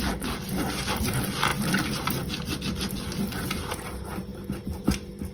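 Silicone pastry brush quickly dabbing and rubbing vegetable oil over the inside of a silicone cake pan: soft rapid brushing with light taps, and one sharper click about four and a half seconds in.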